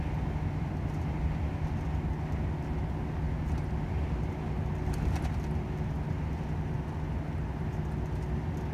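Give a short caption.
Volvo FH 500 truck's 13-litre straight-six diesel running steadily under way, heard inside the cab over road rumble.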